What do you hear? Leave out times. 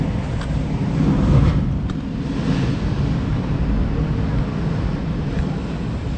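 Sea surf washing against a rocky shore, with wind rumbling on the microphone.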